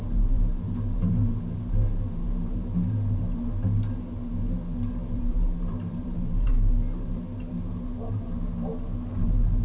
Lunenburg County, NS, Canada - Wind and waves resonating inside the metal jetty support 2
This jetty is built with large hollow metal pipes providing the main supports. Usually they are made from solid wood. The gentle wind and waves resonate inside the pipe taking on the frequencies and harmonics given by its dimensions, which are slightly different from the other pipe supports.
10 October 2015, ~17:00